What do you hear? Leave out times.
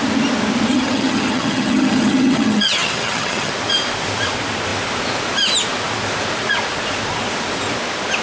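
A steady rushing hiss like running water.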